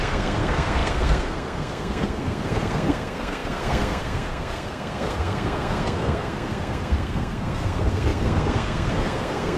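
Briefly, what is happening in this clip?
Wind buffeting the microphone over the rush of big waves and water along the hull of a sailboat running fast under spinnaker, a dense gusting noise heaviest in the low end.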